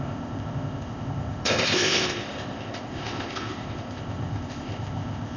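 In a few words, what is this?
oven door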